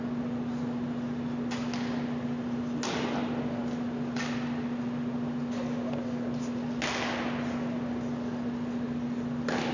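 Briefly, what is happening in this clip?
Sharp drill cracks from a cadet flag party with arms, boots stamping and rifle and flagstaff drill movements on a hard floor, about nine of them at uneven intervals, each echoing in a large hall.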